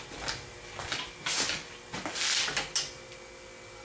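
Handling noise on a manual screen-printing press: a few light knocks and clicks of the metal screen frame and clamps being adjusted, with a brief scraping rustle about two and a half seconds in, over a faint steady hum.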